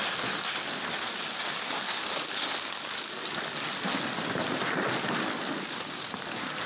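Dry fallen leaves rustling and crackling as a Eurasier dog pushes its nose through the leaf litter on a scent track and steps move through the leaves, with many small irregular crackles and a louder rustle about four and a half seconds in.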